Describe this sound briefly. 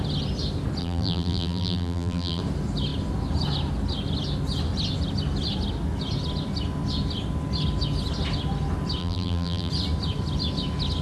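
Small birds chirping rapidly and continuously.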